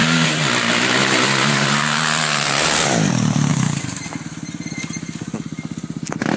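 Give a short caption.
Polaris ATV engine revving up and down over and over as the quad accelerates and slows on loose sand.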